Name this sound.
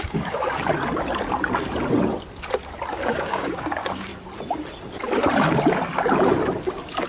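water splashing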